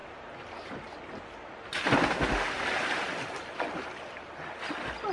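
A person jumping into a creek: one sudden, loud splash about two seconds in, then water churning and sloshing that fades over the next few seconds.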